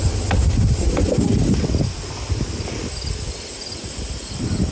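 Outdoor ambience with faint insects chirping, over a low rumble and scattered knocks from the handheld microphone, quieter in the middle.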